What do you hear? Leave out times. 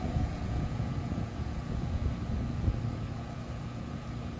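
A motor running steadily, a low rumble with a steady hum.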